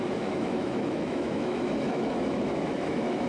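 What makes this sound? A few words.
train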